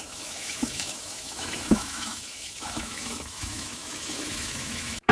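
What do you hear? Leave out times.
Kitchen tap running into a sink in two stretches, with handling clatter of bowls and utensils around them.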